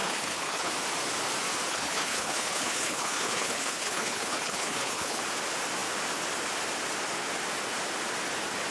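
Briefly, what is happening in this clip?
Whitewater rapids and a small falls rushing in a steady, loud, unbroken roar of churning water.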